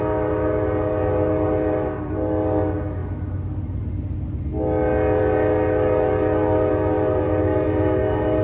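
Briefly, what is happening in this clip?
Locomotive air horn sounding a chord in a series of blasts.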